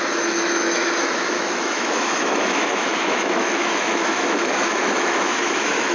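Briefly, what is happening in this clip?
Commuter train running along the track, heard from inside a coach at an open window: a steady rush of wheel and wind noise.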